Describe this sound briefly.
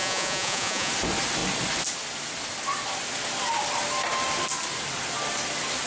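Steady rain falling, a constant hiss with a few sharper taps from drops striking hard surfaces.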